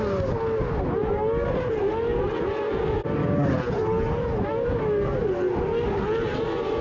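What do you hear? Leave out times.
A pack of small open-wheel dirt-track race cars running together, several engines at once rising and falling in pitch as they come off and back on the throttle through the turn and pass close by one after another.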